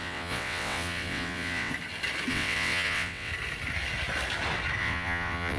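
Battery-powered TrackMaster Spencer toy train running along its plastic track, its small electric motor and gears whirring steadily, a little louder about two and a half seconds in.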